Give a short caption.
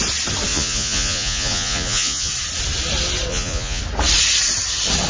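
A steam engine venting steam: a loud, steady hiss over a low rumble.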